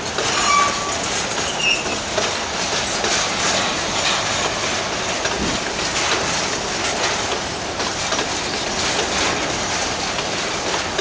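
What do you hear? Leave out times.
Freight train wagons rolling past close by: a steady rumble and clatter of steel wheels over rail joints.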